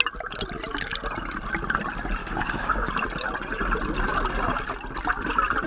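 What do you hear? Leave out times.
Scuba diver's regulator exhaust bubbles heard underwater.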